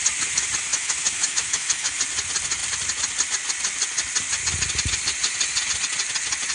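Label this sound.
flare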